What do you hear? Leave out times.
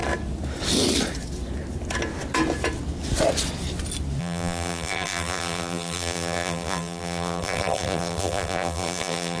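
Scattered small metal clicks and clinks of screws and hand tools as the replacement carburetor's mounting screws are put back in on an RV generator.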